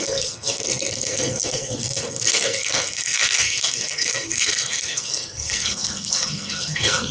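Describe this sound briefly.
Red onion being peeled with a kitchen knife: dry, papery skin crackling and tearing, with the blade scraping.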